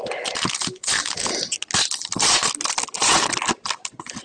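Foil trading-card pack being torn open and crinkled by hand, a run of loud, irregular rustling bursts.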